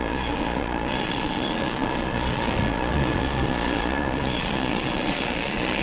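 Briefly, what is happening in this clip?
2M62 double-section diesel locomotive, its two-stroke diesel engines running under power as it approaches with a tank-car train. A steady low hum and a high steady tone grow gradually louder as it nears.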